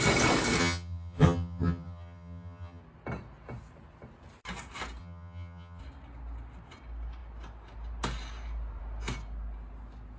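Power drill boring through aluminium, running hard and stopping about half a second in. Then a sharp knock and scattered clicks and knocks of metal parts being handled.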